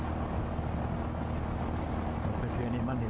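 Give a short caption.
Yamaha motorcycle cruising at highway speed, its engine drone mixed with wind and road noise.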